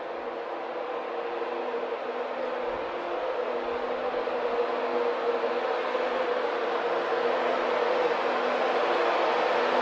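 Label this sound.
electric train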